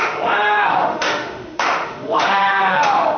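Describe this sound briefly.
A few loud, separate claps ringing in a room.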